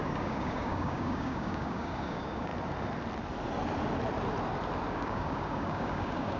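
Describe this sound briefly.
Road traffic passing: cars and heavy truck tractor units driving by one after another, tyre and engine noise swelling and fading with each pass.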